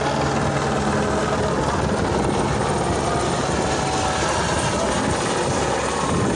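Helicopter flying low overhead, its rotor blades beating in a fast, steady, loud chop.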